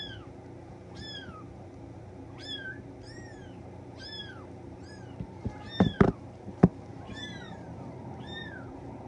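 Three-week-old Bengal kitten crying over and over: short high mews, about one or two a second, each falling in pitch, the distress of a kitten that doesn't feel secure held up in the air. A few sharp knocks a little past the middle are the loudest sounds.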